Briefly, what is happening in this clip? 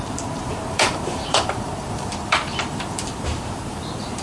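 A parrot's beak cracking and snapping in the tree as it feeds.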